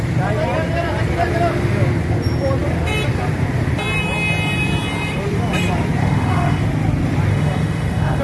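Busy street ambience: a steady low traffic rumble under indistinct voices of people talking, with a high-pitched vehicle horn sounding for about two seconds near the middle.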